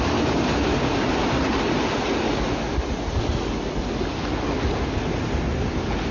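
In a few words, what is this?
sea waves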